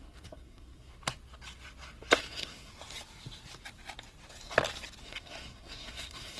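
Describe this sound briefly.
Cardboard collector box being handled and opened by gloved hands.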